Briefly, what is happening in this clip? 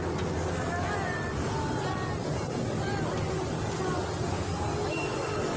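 A small vehicle engine idling close by, its pitch stepping up and down now and then, with people talking over it.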